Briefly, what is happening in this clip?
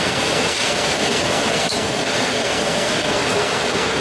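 Light clinks of plates and utensils over a steady kitchen hum as fish is plated.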